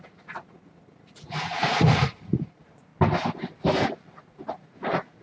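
Kittens scampering and pouncing on a rug, a scatter of short scuffs and rustles from paws and claws with one louder thump about one and a half seconds in.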